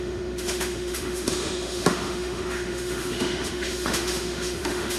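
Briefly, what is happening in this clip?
Tennis ball struck by racquets and bouncing on an indoor hard court: single sharp pops.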